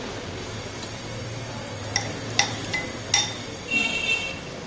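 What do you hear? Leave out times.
A metal spoon clinking against a glass bowl while coating a potato ball in beaten egg.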